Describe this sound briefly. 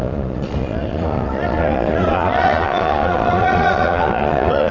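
Coaches and onlookers shouting in a reverberant sports hall.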